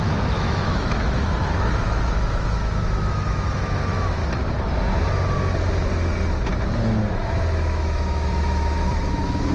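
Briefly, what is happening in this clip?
BMW R1150 GS boxer twin engine running under way, with wind and road noise.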